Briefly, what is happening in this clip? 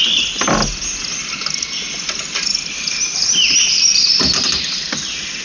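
Swamp ambience of birds chirping over and over in short, high calls that sweep up and down in pitch.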